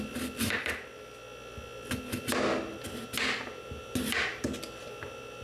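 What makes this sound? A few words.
knife chopping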